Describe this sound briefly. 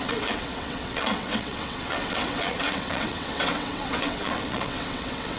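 Kobelco excavator's diesel engine running steadily under load, with a run of sharp knocks and clatter as the bucket dumps soil and clods into the steel bed of a dump truck.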